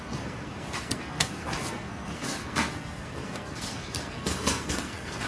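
Chinese cleaver slicing raw kuruma prawns on a plastic cutting board: a handful of light knocks and scrapes of the blade against the board, over a steady low background hum.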